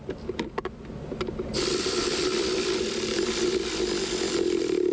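Cordless power tool running a socket on a 10 mm bolt in the rear of a centre console compartment. A few short clicks come in the first second or so, then the motor runs steadily for about three and a half seconds.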